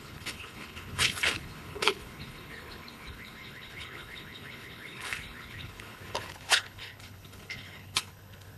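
A few sharp clicks and knocks from handling the solar oven's glass lid and a metal soup can, with a rapid run of evenly spaced chirps in the background from about two to five and a half seconds in.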